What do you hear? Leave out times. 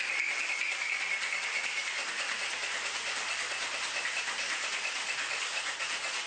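Ice rattling hard inside a metal cocktail shaker during a vigorous shake, a fast continuous clatter.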